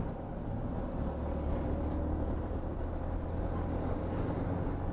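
Motorcycle riding at a steady speed: the engine's steady hum under a constant rush of wind noise.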